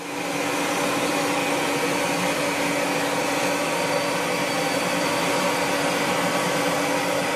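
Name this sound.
forge blower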